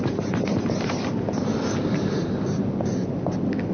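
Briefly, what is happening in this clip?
Ballpoint pen writing on paper.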